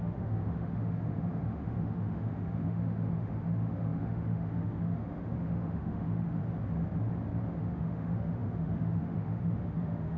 Folie-Méricourt, Paris, France - Underground Ventilation, Paris
Drone sound of the undergound ventilation at Place de la Republique, Paris.
Zoom h4n